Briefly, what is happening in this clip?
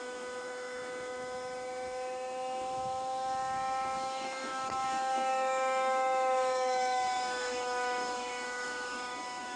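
Motor and propeller of a Multiplex Shark radio-controlled model plane whining steadily in flight, the pitch drifting slightly up and down as it flies around.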